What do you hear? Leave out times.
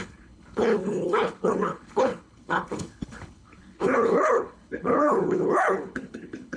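Dachshund barking in a rapid string of short barks.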